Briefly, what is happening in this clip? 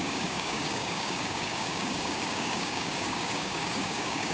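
Small rocky mountain stream rushing and splashing over stones, a steady, even rush of water.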